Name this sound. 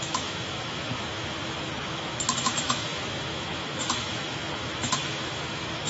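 computer clicks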